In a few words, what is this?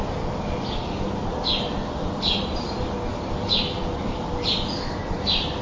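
bird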